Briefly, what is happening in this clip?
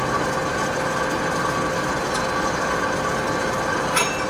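Machine tool running steadily, a constant hum and whine with a few faint ticks scattered through it.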